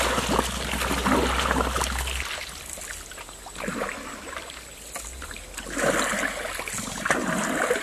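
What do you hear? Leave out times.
Muddy river water splashing and sloshing as a bamboo boat is pushed off and poled out across it, in recurring swishes.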